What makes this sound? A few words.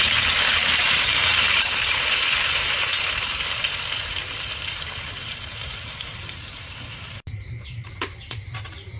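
frying food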